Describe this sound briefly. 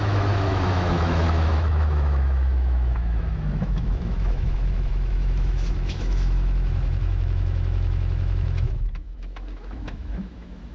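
Open-cockpit race car's engine heard onboard, running at low, steady revs as the car rolls slowly.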